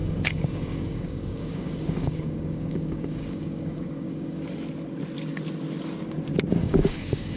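Bass boat's electric trolling motor humming steadily, with a few sharp clicks about half a second in and again near the end.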